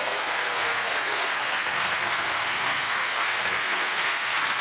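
Studio audience applauding, a steady dense clapping that holds at an even level.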